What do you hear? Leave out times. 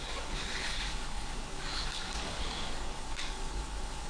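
Clicks, taps and light knocks of hands fumbling with a small handheld spirit box, looking for its power switch.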